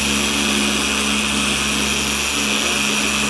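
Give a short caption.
Griot's Garage G9 dual-action polisher running steadily with a steady hum, its Eurofiber pad working polish over 2000-grit sanding marks in a truck's painted hood.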